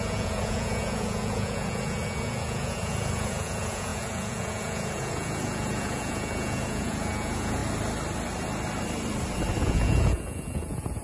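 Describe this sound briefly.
Helicopter's turbine and rotor noise heard from inside the cabin, loud and steady.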